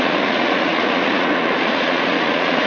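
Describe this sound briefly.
Shortwave static from a Tecsun PL-880 receiver's speaker: a steady, even hiss while the radio is tuned up through the 11–12 MHz shortwave band and no station comes through.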